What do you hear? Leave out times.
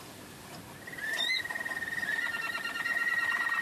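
Waterslager (Malinois) canary singing.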